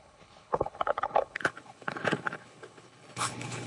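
Handling noise from the phone filming: a cluster of knocks, taps and rustles as it is moved and set down. About three and a half seconds in, a steady low hum with background hiss starts suddenly.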